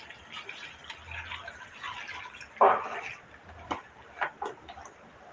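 Water poured from a plastic jug into a pot of sliced banana blossom, a faint trickle, with one short louder noise about two and a half seconds in. Then scattered light clicks as a hand stirs the wet slices in the pot.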